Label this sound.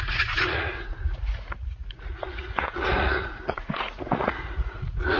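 breathing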